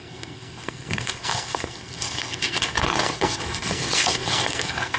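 Paper rustling and crinkling as a picture book's pages are handled and turned, in a few uneven bursts, the loudest about halfway through.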